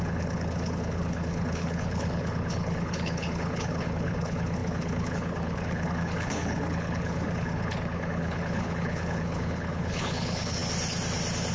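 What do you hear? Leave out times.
Japanese compact tractor's engine idling steadily under the sprayer.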